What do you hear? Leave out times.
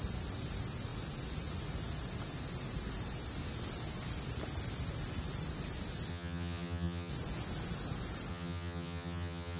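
Steady, high-pitched chorus of insects droning without a break, over a low rumble of wind on the microphone.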